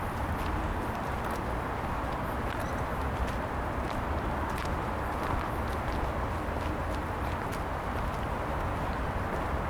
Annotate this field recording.
Passeio sonoro entre o Parque do Calhau e o Bairro da Serafina, em Lisboa.